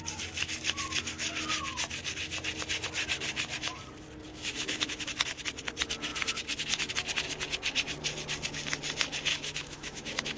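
Toothbrush scrubbing a motorcycle's paraffin-wet rear sprocket and hub: rapid back-and-forth bristle strokes on metal, with a short pause about three and a half seconds in.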